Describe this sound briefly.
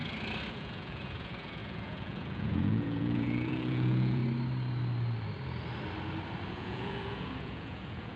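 Road traffic close by with passing vehicle engines.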